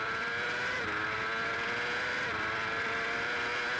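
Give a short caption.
Racing superbike engine heard onboard at high revs. The pitch sags.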